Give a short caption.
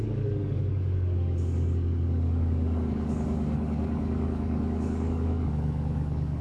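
BMW E92 M3's S65 V8, exhaust running through a muffler delete, firing up on a cold start.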